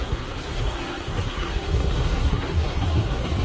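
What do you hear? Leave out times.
Ride noise from a gravel bike on a forest trail: wind rumbling on the camera microphone over the hiss of tyres rolling on the track.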